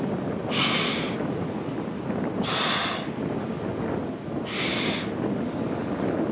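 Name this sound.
breathing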